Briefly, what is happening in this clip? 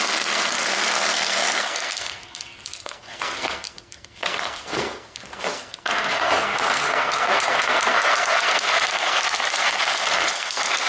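Cordless reciprocating saw running with a metal can strapped to its blade, shaking the can so that it rattles and clatters.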